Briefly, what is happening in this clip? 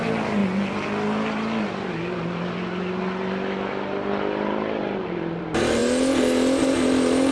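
Diesel drag truck engines running and revving, pitch rising and falling, with the sound jumping abruptly several times.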